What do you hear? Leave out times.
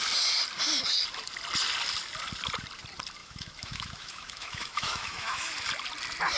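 Lake water splashing and sloshing right at the microphone of a camera held at the water's surface.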